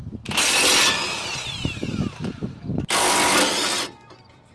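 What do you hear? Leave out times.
Cordless impact wrench hammering in two short bursts.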